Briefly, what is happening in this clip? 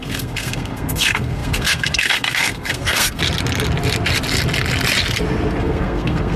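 Protective plastic film being peeled and crumpled off a new car's seats and trim: crinkling and rustling in irregular bursts.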